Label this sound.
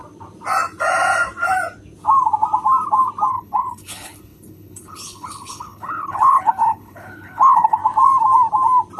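dove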